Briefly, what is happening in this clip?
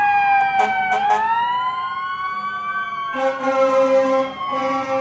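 Several fire-apparatus sirens wail at once, their pitches overlapping as each one rises quickly and falls slowly. Loud horn blasts cut in a few times.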